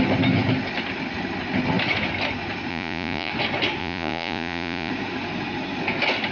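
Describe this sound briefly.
Manitou backhoe loader's diesel engine running steadily while the backhoe digs soil, with sharp clanks from the bucket and boom at irregular moments.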